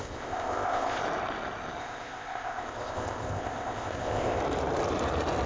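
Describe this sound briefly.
Skoda Kodiaq pre-production SUV driving along a gravel track: a noisy mix of engine and tyres on loose gravel that grows louder as the car draws near, in three stretches, each cut off abruptly.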